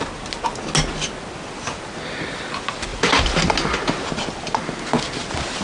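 Handling noise from the Teddy Ruxpin toy's plastic head and cloth body being picked up and moved: scattered sharp clicks and knocks, the loudest about half a second in and a cluster around three seconds in, over a light rustle.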